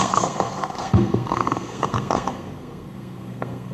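Paper picture book being handled and lifted: rustling pages and a few light knocks, with one sharper thump just over a second in, dying out after about two and a half seconds. A low steady hum runs underneath.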